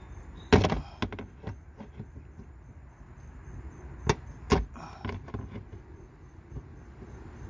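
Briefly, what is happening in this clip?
Metal hook tool prying at a plastic push clip in a car's wheel-well splash shield. It gives a few sharp clicks.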